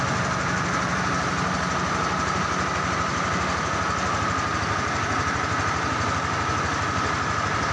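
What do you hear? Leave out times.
Engine-driven mobile rice huller running steadily while hulling unhusked rice (gabah). The engine and hulling machinery make an even running noise with a steady high whine over it.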